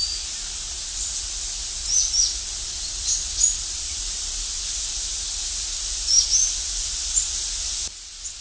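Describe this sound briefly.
Woodland ambience: a steady high hiss with many short, high chirps scattered irregularly through it, and a faint low rumble underneath.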